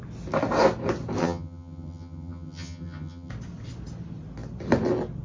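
Small plastic action-figure parts being handled: rustling and scattered light clicks, with a short murmur of a voice near the end.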